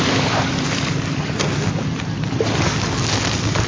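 Steady wind noise on the microphone over surf, with a few faint scattered clicks.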